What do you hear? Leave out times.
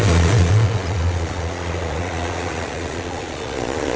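Henschel diesel locomotive passing close at speed.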